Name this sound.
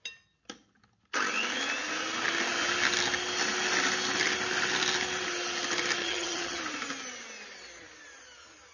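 electric mixer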